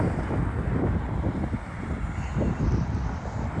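Wind buffeting a phone's microphone: a loud, uneven rush that swells and dips in gusts. A man's voice starts right at the end.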